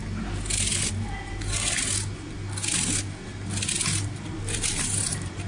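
A small knife slicing through a raw onion held in the hand, a crisp cut about once a second.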